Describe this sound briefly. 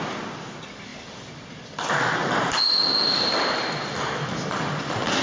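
Table tennis ball clicking back and forth off the bats and the table in a run of rallies, with short pauses between points.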